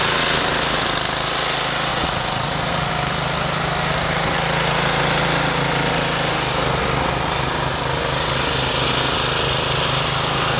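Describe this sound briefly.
Gasoline snowblower's small engine running steadily at a constant pitch as it is pushed through deep snow.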